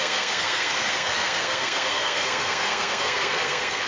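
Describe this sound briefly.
O-gauge three-rail model trains running.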